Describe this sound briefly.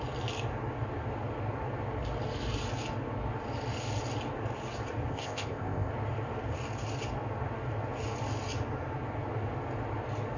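Full-hollow straight razor (Filarmonica Tridur 15/16) shaving lathered neck stubble: short, crisp scraping strokes with irregular pauses between them, over a faint steady low hum.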